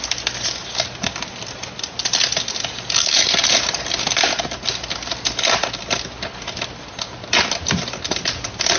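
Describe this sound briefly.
A baseball card pack wrapper being torn open and crinkled.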